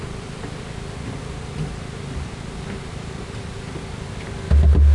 Zagreb, Hrvatska - Ispod mosta
Glazbenici Jurica Pačelat, Ivan Šaravanja i Vedran Živković sviraju uz lokalni soundscape parka Maksimir. Ideja je da tretiraju soundscape kao još jednog glazbenika i sviraju uz njega, ne imitirajući ga. Snimka je uploadana kao primjer za tekst diplomskog rada za studij Novih Medija na Akademiji likovnih umjetnosti sveučilišta u Zagrebu.Tin Dožić
Zagreb, Croatia, 14 September 2015